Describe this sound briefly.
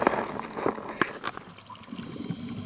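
A diver's scuba regulator heard underwater.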